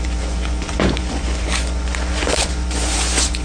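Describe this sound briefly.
Steady low hum in a quiet room.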